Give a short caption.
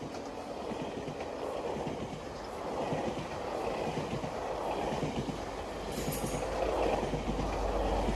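GO Transit bilevel passenger coaches rushing past close by, their wheels clicking over the rail joints.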